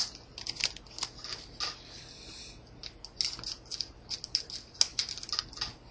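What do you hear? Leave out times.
Trading cards and a booster-pack wrapper being handled: a run of quick, irregular crinkles and clicks.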